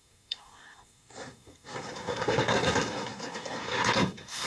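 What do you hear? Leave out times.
RC crawler driving over wooden obstacles.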